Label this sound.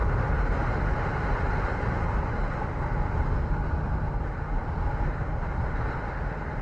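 vehicle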